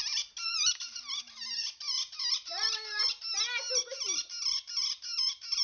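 Young great spotted woodpecker held in the hand and calling in protest: a rapid, even series of shrill, high squeaks, about three a second.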